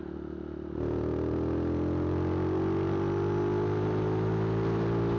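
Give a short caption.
Motorcycle engine heard from the rider's seat, pulling away and easing off through several gear changes. The pitch climbs in steady pulls.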